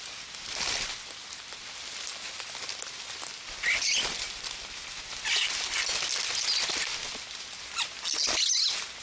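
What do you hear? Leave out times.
Steady rain falling, with common starlings giving short bursts of calls, about a dozen of them scattered irregularly through, louder than the rain.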